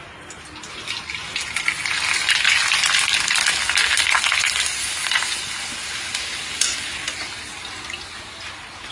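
Papad deep-frying in hot oil in a kadai: a crackling sizzle that swells about one and a half seconds in, stays loudest for a few seconds, then dies down to a faint fizz.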